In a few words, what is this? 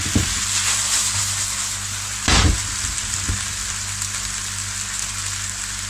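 frying pan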